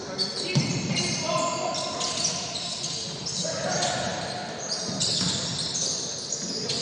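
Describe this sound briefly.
A basketball bouncing on a hardwood court during play, with players' and coaches' voices calling out, all echoing in a large sports hall.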